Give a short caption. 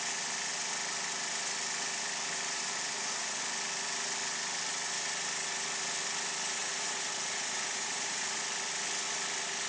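Hatz E95 air-cooled diesel engine running steadily and loudly at an even speed.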